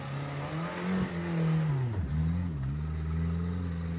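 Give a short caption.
Small Suzuki 4x4's engine revving hard under load as it climbs a steep muddy slope, its pitch rising and falling repeatedly as the wheels spin and grip.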